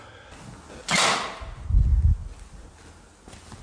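A brief sharp swish about a second in, then a low thud a second later, from the handheld camera being carried and brushed while walking.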